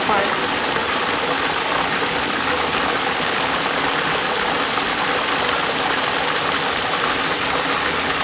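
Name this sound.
food processor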